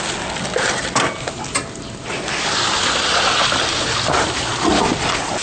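A few sharp clicks and knocks as the greenhouse water line is opened at the pump, the loudest about a second in. Then, from about two and a half seconds, a steady hiss of water rushing through the irrigation hoses to water the melon seedlings.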